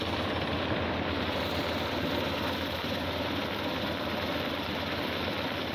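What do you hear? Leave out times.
US Coast Guard MH-60 Jayhawk helicopter hovering close by, its rotor and turbine noise loud and steady.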